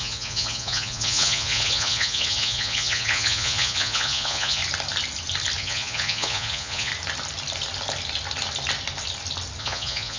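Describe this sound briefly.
Potato pieces deep-frying in hot oil in an iron kadai.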